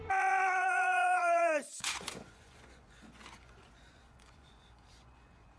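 A man's loud, held, wavering yell that drops steeply in pitch and breaks off just under two seconds in, followed at once by a sharp bang like a gunshot; then low room noise.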